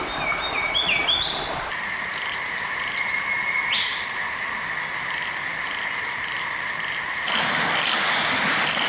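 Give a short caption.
Australian bush ambience: a steady chorus of calling frogs and insects.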